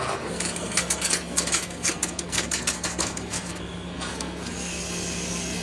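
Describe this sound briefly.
Sawmill machinery running under a steady low hum.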